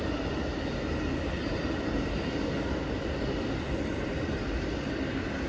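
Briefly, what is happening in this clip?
Amtrak Auto-Train rolling steadily past.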